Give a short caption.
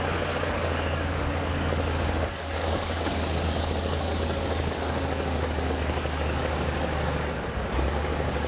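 Bulldozer's diesel engine running steadily with a low drone as it works.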